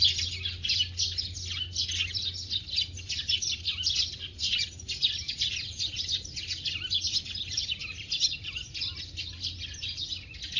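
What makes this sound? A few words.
sparrow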